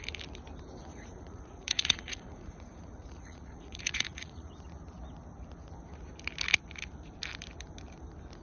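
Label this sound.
toy pistol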